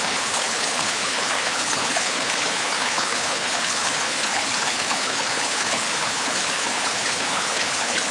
Walking Holme small ravine
a hidden steep sided ravine